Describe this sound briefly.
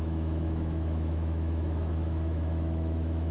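Cessna 152's four-cylinder Lycoming O-235 engine and propeller at full takeoff power, heard from inside the cockpit. It gives a loud, steady, deep drone through the takeoff roll, rotation and initial climb.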